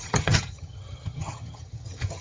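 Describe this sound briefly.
Handling noise from a wooden cigar box being picked up and held out: a few light knocks and taps.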